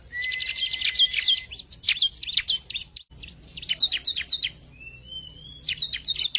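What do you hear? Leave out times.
Bar-winged prinia (ciblek) singing.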